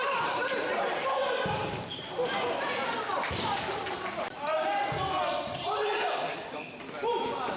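Futsal match play in a sports hall: players' shouts mixed with ball kicks and shoe squeaks on the hall floor, echoing in the large hall.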